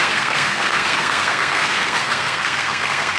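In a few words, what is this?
crowd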